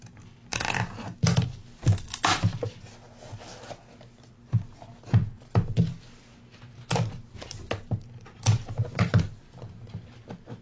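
Hands opening a cardboard trading-card hobby box: the seal tearing, then the inner box sliding out, in a string of short scrapes and knocks of cardboard, the loudest about two seconds in.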